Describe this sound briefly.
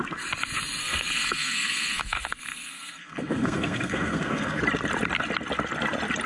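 Scuba diver breathing through a regulator underwater: a hissing inhale through the demand valve alternates with a longer rush of exhaled bubbles, four breaths in turn.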